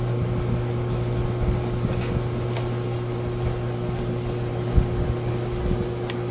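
A steady low hum, with a few soft knocks and light clicks as an amplifier module board with its metal front panel is handled; the loudest knocks come just after the start and about four and a half seconds in.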